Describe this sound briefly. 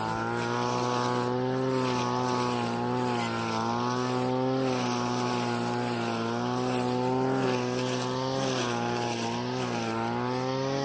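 Engine brush cutter with a metal saw blade running steadily while cutting grass, its pitch wavering up and down with the throttle.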